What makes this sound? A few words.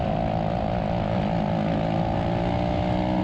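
kart engine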